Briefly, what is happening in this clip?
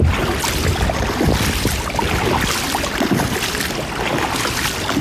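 Kayak paddle strokes: the blades dipping, splashing and dripping water over a steady wash, with a few short, light knocks.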